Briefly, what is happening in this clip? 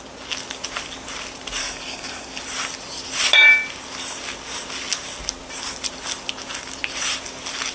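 Wooden spoon stirring a thick flour-and-buttermilk batter in a mixing bowl, with soft scrapes and light knocks against the bowl.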